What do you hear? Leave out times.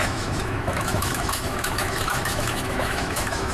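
Wire whisk clicking and scraping against a glass bowl as a thick yogurt-and-spice paste is beaten.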